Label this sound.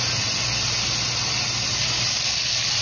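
frying food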